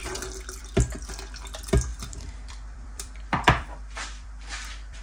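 Tinned pineapple and its juice being poured into a blender jug: liquid pouring and splashing, with three sharp knocks.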